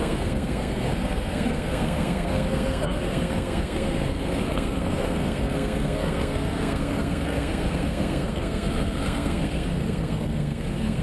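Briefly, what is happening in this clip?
BMW E36 325i Group N race car's straight-six engine, heard from inside the cabin, running hard at high revs.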